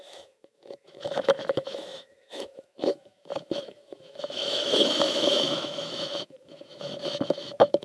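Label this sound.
rustling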